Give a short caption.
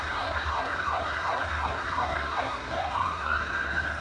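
Emergency vehicle siren sounding in a parade.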